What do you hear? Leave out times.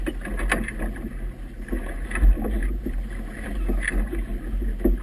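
Choppy river water slapping and splashing against a small boat's hull, with gusty wind buffeting the microphone.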